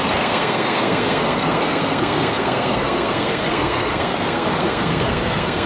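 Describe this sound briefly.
Steady rushing of an underground stream flowing and falling inside a cave, with a few light knocks.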